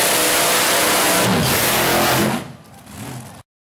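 Supercharged dragster engine revving hard during a burnout, its rear slick spinning in smoke on the pavement. The sound drops away about two and a half seconds in and cuts off suddenly shortly after.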